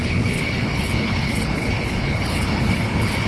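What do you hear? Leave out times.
Night ambience.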